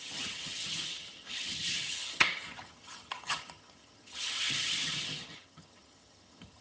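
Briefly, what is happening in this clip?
Painter's tape being run out and rubbed down by hand on a sheet-aluminium roof.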